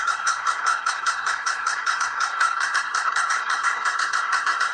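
Candle-heated pop-pop boat running, its little steam boiler popping in a fast, even rhythm of about six pops a second.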